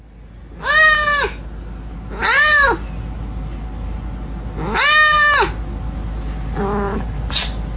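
A domestic cat meowing: three loud meows, each about half a second long and rising then falling in pitch, then a shorter, quieter one near the end.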